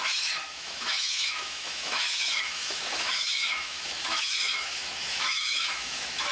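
Water squirted onto a hot griddle top sizzling and steaming while a metal griddle scraper is pushed across the surface in strokes about once a second, lifting off stuck-on food.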